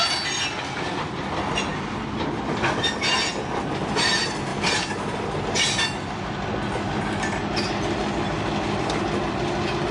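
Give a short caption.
Freight train of covered hopper cars rolling past.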